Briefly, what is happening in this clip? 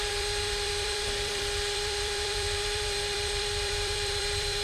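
Water dripping from holes drilled in a fiberglass sailboat keel, over a low rumble; the dripping is water trapped inside the keel draining out.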